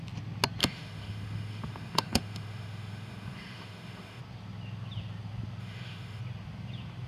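Two pairs of sharp, quick double clicks about a second and a half apart, over a steady low rumble, with a few faint, short high-pitched squeaks later on.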